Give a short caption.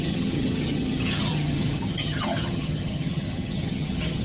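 Metal spatula scraping and clinking against a large aluminium wok of fish curry.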